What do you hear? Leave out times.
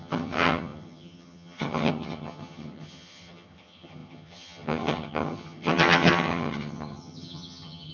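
Long ribbed steel siding panel being handled and set against wooden wall framing, rattling and flexing in several separate bursts.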